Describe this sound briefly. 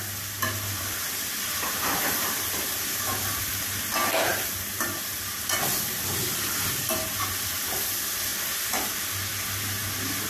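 Chopped spring onions sizzling in a stainless steel kadai while a metal spatula stirs them.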